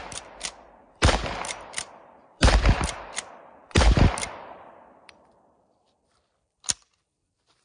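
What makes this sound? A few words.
rifle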